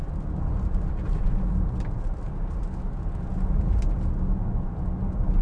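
Cabin noise of a 2013 Range Rover 3.0 TDV6 diesel on the move: a steady low rumble of engine and road, with a couple of faint clicks.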